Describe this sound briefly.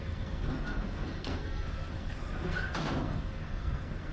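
Low, steady rumble of a VIA Rail passenger train standing idling at the platform, with a few sharp knocks and clacks.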